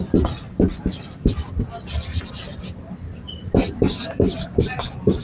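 Dry-erase marker writing on a whiteboard: a run of short marker strokes, a quiet pause of about a second midway, then another quick run of strokes.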